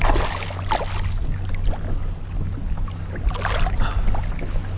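Water splashing and sloshing beside a kayak as a hooked flounder is drawn to a landing net: two short bouts, one just after the start and one a little before the end. Under them runs a steady low rumble of wind on the microphone.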